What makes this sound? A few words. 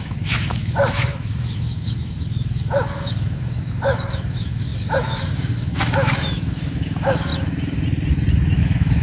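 footsteps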